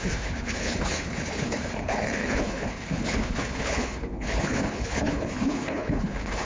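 Aluminium foil crinkling in irregular crackles as a sheet is pulled out and pressed down around a plate of flatbread.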